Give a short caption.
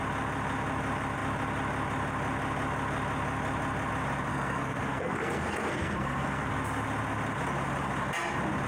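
Front-loader garbage truck's diesel engine idling steadily.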